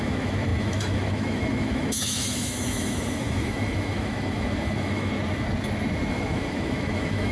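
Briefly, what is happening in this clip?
Oilfield pumpjack (beam pumping unit) running: a steady mechanical hum from its electric motor, V-belt drive and gearbox.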